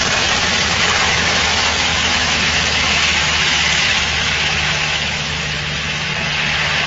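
UH-60 Black Hawk helicopter lifting off and flying away: loud, steady rotor and twin-turbine noise with a low throb underneath, easing slightly as it climbs away about four seconds in.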